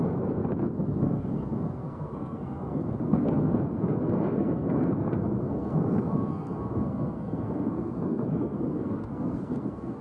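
Wind buffeting the microphone: a loud, uneven low rumble that swells and falls.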